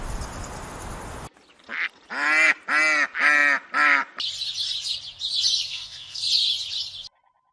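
Domestic duck quacking five times in quick succession, about two quacks a second; the first quack is short. Before the quacks, a steady rushing noise cuts off suddenly, and after them comes a few seconds of high, hissy chatter.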